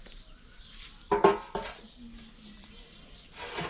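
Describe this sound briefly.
Knocking and scraping of firewood being handled at an open cooking fire.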